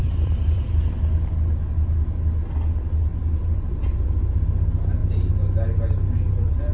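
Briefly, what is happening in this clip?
Steady low rumble of an Alexander Dennis Enviro400 MMC double-decker bus under way, engine and road noise heard from inside the passenger saloon.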